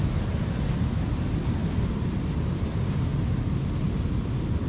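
Steady low rumbling noise with no distinct events in it.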